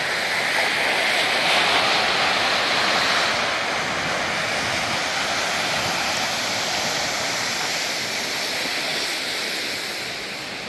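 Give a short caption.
Ocean surf breaking and washing up a beach.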